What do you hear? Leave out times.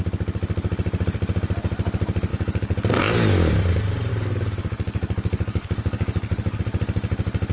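KTM 690 SMC-R's single-cylinder engine idling through an Arrow Race-Tech exhaust with a carbon end cap, with three short throttle blips.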